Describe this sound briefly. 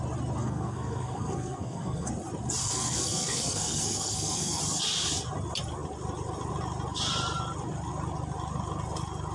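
The 10-wheeler truck's diesel engine idling steadily, heard from inside the cab.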